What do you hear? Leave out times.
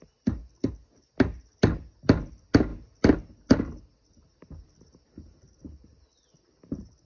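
Hammer nailing wooden planks.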